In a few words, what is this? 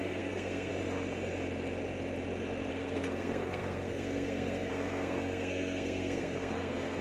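engine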